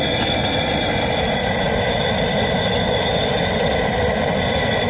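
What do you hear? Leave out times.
Gas burner running steadily under a large aluminium boil pot, with the seasoned water boiling hard as a basket of crawfish is lowered in.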